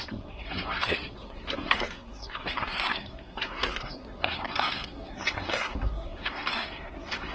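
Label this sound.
kayak paddle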